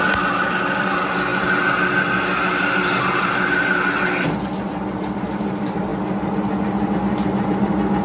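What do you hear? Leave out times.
Monarch engine lathe taking a heavy roughing cut on a 1045 steel shaft with an LNMX carbide insert under flood coolant: the machine runs steadily with coolant splashing and chips breaking off.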